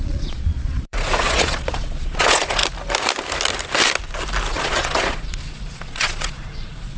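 Dry palm fronds crackling and rustling under a raw stingray as it is handled on them. The sound comes in several irregular bursts, loudest a couple of seconds in, over a steady low rumble.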